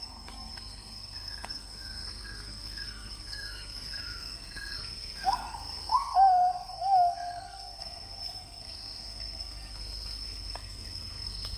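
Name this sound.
birds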